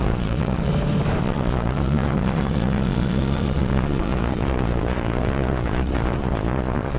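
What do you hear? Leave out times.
Wind rushing over the microphone on a moving motorcycle, with a 2022 Kawasaki Ninja 650's parallel-twin engine running underneath.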